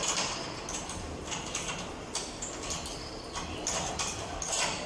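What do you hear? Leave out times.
Irregular light clicks, taps and rattles of hands working on a bass drum's shell and metal hardware while it is being assembled.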